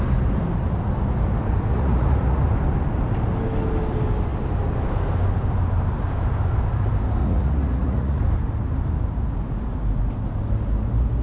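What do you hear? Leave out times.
Steady city road traffic: cars running past on the street.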